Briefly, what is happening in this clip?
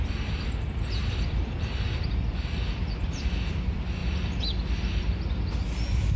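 Outdoor town ambience: a steady low rumble of wind and distant traffic.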